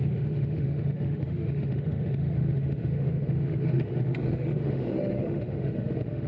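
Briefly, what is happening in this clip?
Steady engine and road noise inside the cabin of a DeLorean DMC-12 on the move.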